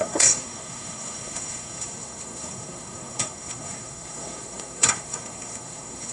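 A few short, sharp clacks and knocks of hand tools and plastic intake parts during work in a car's engine bay, as the air intake elbow is removed. The loudest clack comes just under half a second in, with a faint knock a little before the middle and another clack later on.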